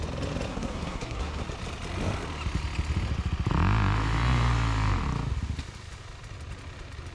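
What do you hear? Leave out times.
Enduro dirt bike engines revving under load on a steep, rocky climb, pitch rising and falling.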